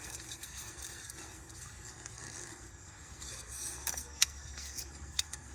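Low steady hum of background noise with a few faint clicks and taps, most of them in the second half, as brake pad hardware is handled and greased.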